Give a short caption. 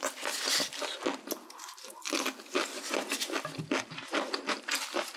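Close-miked chewing and wet mouth sounds of a person eating, a dense run of small clicks and squishes, with occasional light taps of chopsticks.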